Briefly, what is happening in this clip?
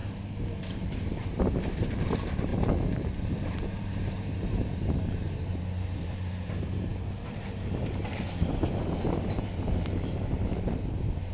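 Heavy demolition machine's engine running steadily, with several irregular crunching crashes of building debris being torn down.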